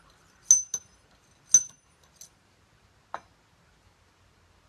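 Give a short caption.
Loading a Feinwerkbau History No.1 underhammer muzzle-loading pistol.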